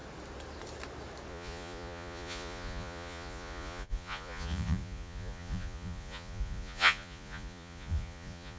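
Water sloshing and splashing as a person wades slowly through waist-deep muddy river water, in uneven strokes with a sharper splash about six and a half seconds in. Before that, a steady outdoor background hiss.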